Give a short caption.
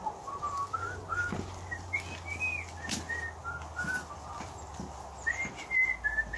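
A man whistling a wandering tune in short gliding notes as he walks off, with a few sharp knocks and clinks.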